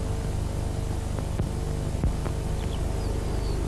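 Steady low hum and hiss of an old recording between two adverts, with two faint clicks in the middle. Faint bird chirps begin near the end.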